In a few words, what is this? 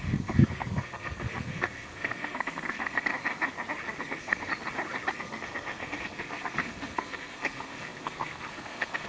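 duck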